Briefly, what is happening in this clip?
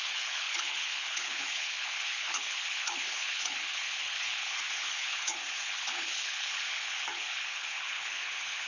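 Oyster mushrooms and vegetables sizzling in mustard oil in a metal kadai.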